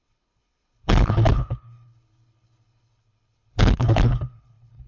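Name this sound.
shotgun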